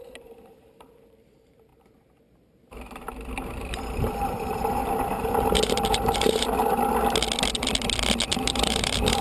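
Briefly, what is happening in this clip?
Mountain bike riding over a rough dirt track, heard from the bike: steady rolling noise with rattling and clicking, and wind on the microphone.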